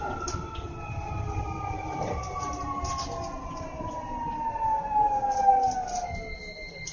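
Keio 1000 series (renewal car) VVVF inverter whine: several tones fall steadily in pitch together as the train slows to a stop, then fade out near the end. Heard from inside the car.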